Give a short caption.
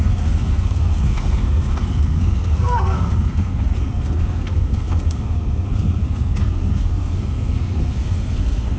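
Car driving slowly, heard from inside the cabin: a steady low rumble of engine and tyres on a rough lane.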